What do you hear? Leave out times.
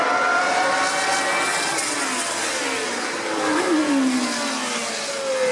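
Historic Formula One cars with Cosworth DFV V8 engines racing past one after another. Each engine rises in pitch as it accelerates and drops sharply as the car passes and shifts.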